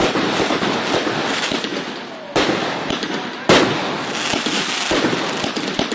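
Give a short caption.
Fireworks going off in a dense, continuous barrage of crackling and popping.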